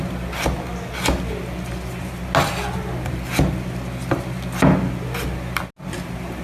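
Chef's knife dicing raw potatoes on a wooden cutting board: separate knife strikes on the board, roughly one a second and uneven in strength, the loudest two about two and a half and four and a half seconds in. The chopping stops about five and a half seconds in.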